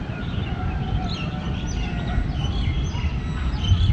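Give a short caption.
Several small birds chirping and twittering.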